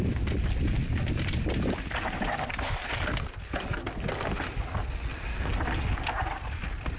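Mountain bike descending a rocky trail: wind rumble on the microphone with the tyres and frame clattering over rocks and roots in many quick knocks.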